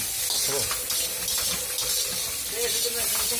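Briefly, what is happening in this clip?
Chicken pieces deep-frying in hot oil in a kadai, sizzling steadily. A wire-mesh skimmer stirs and lifts them, scraping and clinking against the pan a few times.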